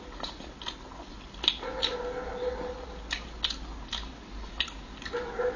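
Close-miked biting and chewing of a soft mung bean cake with a thin pastry skin: irregular wet mouth clicks and smacks, about a dozen over the few seconds.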